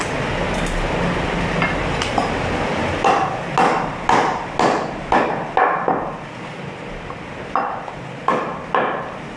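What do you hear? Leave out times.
Meat cleaver chopping through goat ribs onto a wooden chopping block.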